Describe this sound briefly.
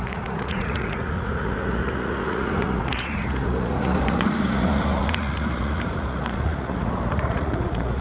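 Riding noise from a Weped Fold electric scooter moving along a wet road in the rain: a steady rushing hiss of wind and wet tyres with a low hum underneath and scattered sharp ticks.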